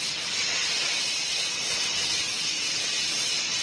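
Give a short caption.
Continuous hiss of a DC TIG welding arc from a KorWeld DC TIG 350A welder laying a bead on 16 mm stainless steel plate as filler rod is fed in by hand.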